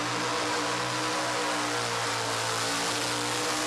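Economy hot rod pulling tractor's engine at full throttle under heavy load, dragging a weight-transfer sled, its revs held steady at one high pitch.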